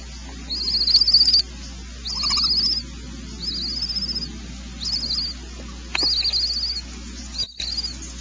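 Barn owl chick's high, quavering begging call, repeated about once a second over a steady low electrical hum from the nest camera; the sound drops out briefly twice near the end.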